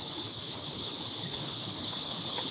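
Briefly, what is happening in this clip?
Low road and traffic noise.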